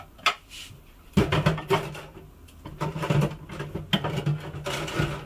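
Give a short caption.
Dishes, pots and cutlery clattering and clinking, in irregular knocks and scrapes throughout.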